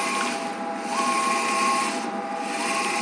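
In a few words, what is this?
printer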